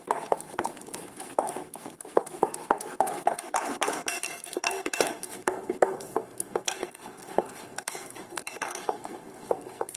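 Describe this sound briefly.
Thick masoor-dal batter being beaten in a metal bowl: a steady run of quick wet clicks and scrapes against the bowl.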